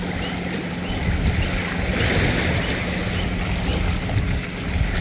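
Shallow sea water washing against a rocky shoreline, with wind buffeting the microphone and a faint steady low hum underneath.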